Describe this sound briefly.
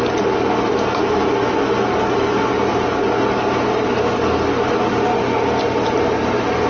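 Steady hum and whir of kitchen machinery in a small dessert-shop kitchen, with a few faint clicks of utensils against the bowl and tray.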